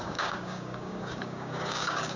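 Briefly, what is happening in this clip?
A motorcycle engine idling steadily, with people talking over it.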